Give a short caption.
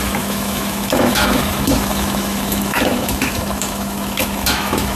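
Raw beef chunks sizzling in a pot of fried spice paste, with scattered sharp knocks and clicks of a wooden spoon and meat pieces against the pot. A steady low hum runs underneath.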